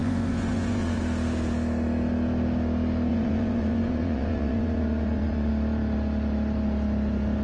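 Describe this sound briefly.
ATV engine running under way.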